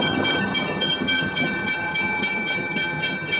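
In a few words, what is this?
crossing bell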